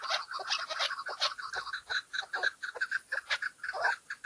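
Chukar partridge calling: a rapid run of short clucking chuk notes, several a second, growing denser near the end.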